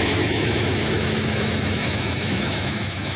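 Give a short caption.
Norfolk Southern freight train passing a grade crossing.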